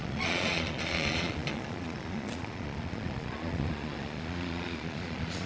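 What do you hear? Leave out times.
Steady low vehicle engine rumble.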